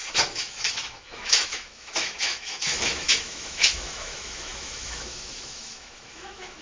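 811-series electric train's passenger doors working: a run of sharp clunks and knocks with a high hiss of air, which stops about six seconds in.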